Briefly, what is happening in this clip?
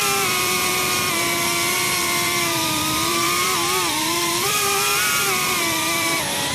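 FPV quadcopter's brushless motors and propellers whining, recorded by the drone's own onboard camera. Several pitches sound together, and they rise and fall repeatedly as the throttle changes.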